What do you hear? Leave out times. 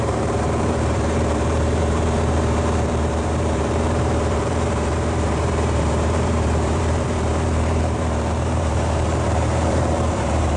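Piper PA-28 Cadet's four-cylinder Lycoming engine and propeller running steadily on final approach, heard from inside the cockpit as a constant drone.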